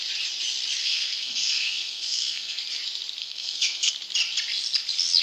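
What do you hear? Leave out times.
A flock of swiftlets twittering without a break: a dense, high chatter of rapid, overlapping chirps.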